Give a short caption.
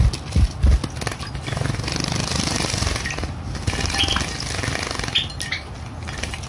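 Java sparrows bathing in shallow dishes of water: wings fluttering and splashing, with short high chirps scattered throughout.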